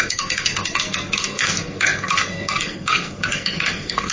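Metal teaspoon stirring liquid in a glass mug, clinking rapidly against the glass several times a second as yeast and sugar are dissolved in water.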